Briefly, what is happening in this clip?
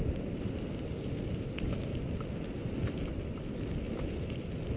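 Wind buffeting a helmet-mounted microphone over the steady rumble of tyres rolling fast on a gravel trail.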